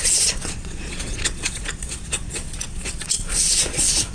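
Close-miked mouth sounds from chewing and swallowing a last mouthful: scattered soft lip smacks and wet clicks, with a couple of short breathy hisses, one at the start and one near the end.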